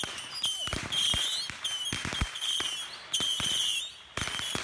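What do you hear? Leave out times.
Fireworks going off in quick succession: a dense run of sharp pops and bangs.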